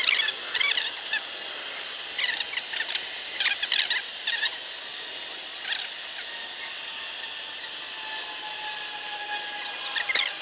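A bird chirping outdoors in short, high calls, about a dozen of them, bunched in the first six seconds. A faint steady hiss lies under them.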